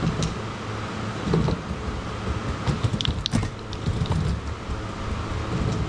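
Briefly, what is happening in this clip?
Surfskate wheels rolling on a plywood mini ramp, a continuous rumble with scattered sharp knocks and clacks as the board turns on the transitions.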